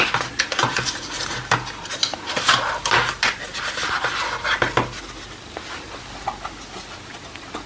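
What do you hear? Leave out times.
White cardboard watch-band boxes being handled and slid against each other: scattered light taps and scrapes.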